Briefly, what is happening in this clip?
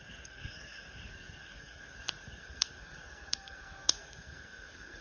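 Campfire crackling with scattered sharp pops over a steady high drone of forest insects.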